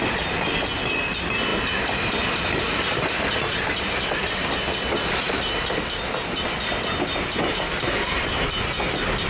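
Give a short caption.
A GE 80-ton diesel-electric locomotive rumbles past with its passenger coaches, the wheels clicking steadily over the rail joints.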